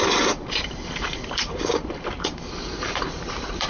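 A short slurp of ramen noodles right at the start, then chewing with scattered wet mouth clicks and smacks.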